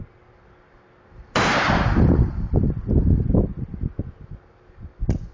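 A single loud handgun shot about one and a half seconds in, its report echoing and fading over the next couple of seconds. A smaller sharp report or click follows near the end.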